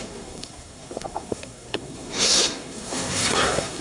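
A few faint scattered clicks, then one short, sharp sniff through the nose about two and a half seconds in.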